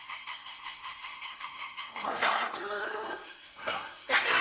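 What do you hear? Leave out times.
Small dogs yapping.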